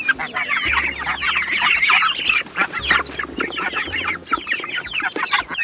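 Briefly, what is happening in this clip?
A flock of chickens clucking and peeping, many short calls overlapping without a break, as the birds wait to be fed.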